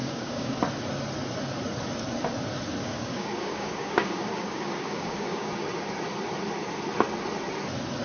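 Meat patties sizzling steadily in a frying pan, with a few light knocks of a spoon against a saucepan as mashed potato is stirred, about four taps spread through.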